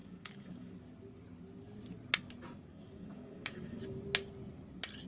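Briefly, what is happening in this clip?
A metal spoon clinking against a ceramic bowl and a glass dish as chopped fruit is scooped out and spread: about six sharp clinks at irregular intervals.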